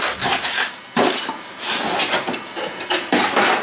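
Cardboard mailer packaging being pulled open and handled: irregular scraping and rustling of cardboard, with sharper rips or knocks about a second in and again near the end.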